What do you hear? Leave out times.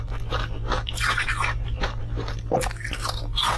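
Crunching and chewing of frosty ice blocks: a run of crisp, irregular bites and crunches, one after another, over a faint steady low hum.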